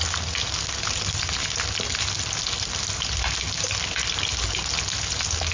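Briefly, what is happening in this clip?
A whole fish shallow-frying in hot oil in a nonstick pan.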